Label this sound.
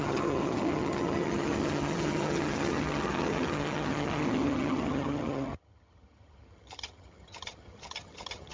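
train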